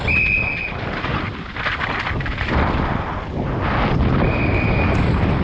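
Wind buffeting a helmet-mounted camera's microphone during a fast downhill mountain bike descent, over tyres rolling on wet dirt and gravel with many small knocks from the bike over rough ground. Two short high-pitched squeals cut through, about half a second in and again about four and a half seconds in.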